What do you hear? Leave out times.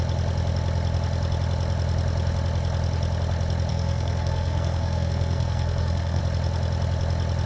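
Cessna 150's four-cylinder Continental O-200 engine and propeller running steadily at low power: a constant deep drone that stays at one pitch throughout.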